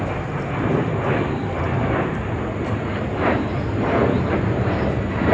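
Twin-jet airliner's engines heard from the ground as it climbs out overhead: a steady rumble of jet noise.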